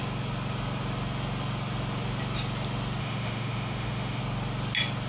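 Steady low hum, with one sharp click of a utensil against the dish about four and a half seconds in.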